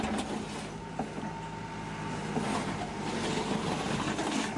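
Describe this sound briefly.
Backhoe's diesel engine running steadily under hydraulic load, while its steel bucket scrapes and knocks against rock and hard clay in a deep trench, with many sharp clanks and scrapes.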